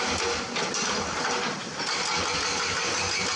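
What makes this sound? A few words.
hydraulic breaker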